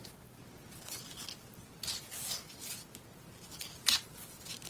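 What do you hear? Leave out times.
Fabric ribbon rustling and scraping as hands wind it in a spiral around a thin tube. The sound is faint and scattered, with a few sharper swishes.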